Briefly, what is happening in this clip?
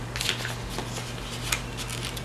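Planner sticker sheet being handled and stickers peeled off their backing.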